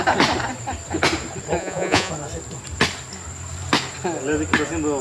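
Six sharp chopping blows, about one a second, over a steady high insect trill and low voices.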